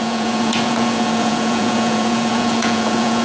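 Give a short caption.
HP Laser MFP 135wr laser printer humming steadily as it warms up after being switched on. Four light clicks come from its control-panel buttons being pressed.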